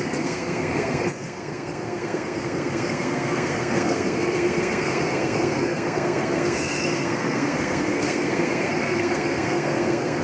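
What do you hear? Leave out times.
LHB passenger coaches of an express train rolling past on the rails.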